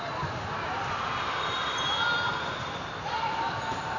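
Echoing indoor volleyball gym: spectators and players chattering and calling out all at once in a large hall, with a ball bouncing on the hardwood floor.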